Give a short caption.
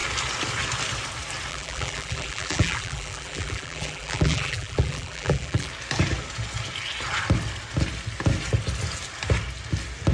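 Cubed potatoes frying in oil in a non-stick pan, sizzling steadily, while a wooden spatula stirs them with repeated knocks and scrapes against the pan.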